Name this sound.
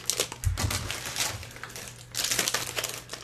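card sleeve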